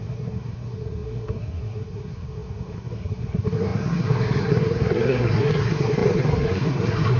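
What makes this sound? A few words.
rumble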